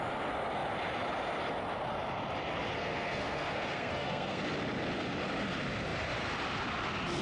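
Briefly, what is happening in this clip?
Boeing 747-8F freighter's four turbofan jet engines on landing approach.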